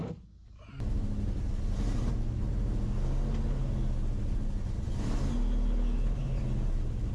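1982 Ford F-150 pickup engine starting about half a second in, then running at a steady idle. This is the first run after a power steering pump replacement, turning the pump to draw fresh fluid through and bleed air out of the system.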